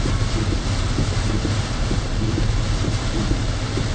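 Car driving on a rain-soaked highway, heard from inside the cabin: a loud, steady rush of tyre, road and rain noise.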